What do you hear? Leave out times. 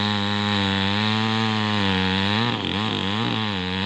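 Two-stroke chainsaw revved to high speed and cutting rubber-tree wood, its pitch dipping and recovering again and again as the chain loads in the cut.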